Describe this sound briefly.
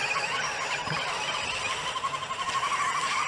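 Electric motor and gear drivetrain of a 1/10-scale RC crawler whining as it drives over a dirt trail, the pitch shifting up and down with the throttle.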